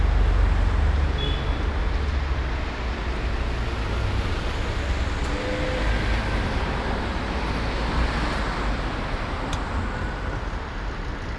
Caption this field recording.
"Saturday market without plastic waste in the time of COVID19", Soundwalk, Chapter XCII of Ascolto il tuo cuore, città. I listen to your heart, city, Saturday, May 30th 2020. Walking to Corso Vittorio Emanuele II and in outdoor market of Piazza Madama Cristina, eighty-one days after (but day twenty-seven of Phase II and day fourteen of Phase IIB and day eight of Phase IIC) of emergency disposition due to the epidemic of COVID19. Start at 2:52 p.m. end at 3:19 p.m. duration of recording 27'05'', The entire path is associated with a synchronized GPS track recorded in the (kml, gpx, kmz) files downloadable here: